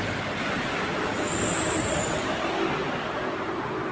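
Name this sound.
traffic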